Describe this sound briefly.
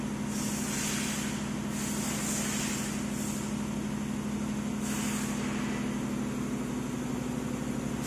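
Two-cavity semi-automatic PET blow moulding machine running.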